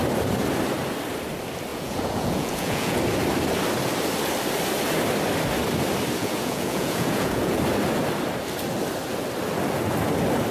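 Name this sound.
ocean waves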